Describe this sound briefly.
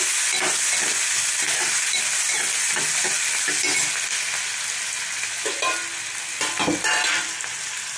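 Chopped onions and green chillies sizzling in hot oil in an aluminium pot, a steady frying hiss.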